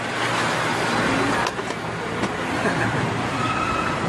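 Steady street traffic noise with a car going by, a sharp metallic click about one and a half seconds in and a few lighter clicks after it.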